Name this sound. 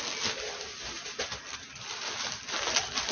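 rustling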